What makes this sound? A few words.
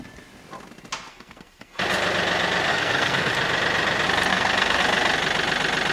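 tractor engine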